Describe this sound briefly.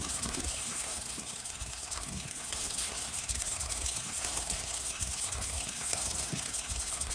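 Steady rush of running water with small trickling and gurgling sounds, over a fluttering low rumble.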